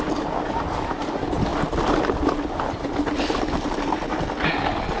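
Mountain bike rolling over a rocky trail: tyres crunching on loose stones, with a continuous clatter of short knocks from the chain and frame as the bike jolts.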